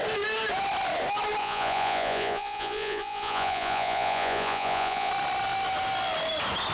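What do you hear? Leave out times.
A group of men chanting together in unison at full voice, in short held phrases.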